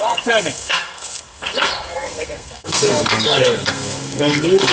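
A work crew handling a steel guardrail beam: rustling and scuffing, a sharp knock about a second in, and indistinct voices murmuring in the second half.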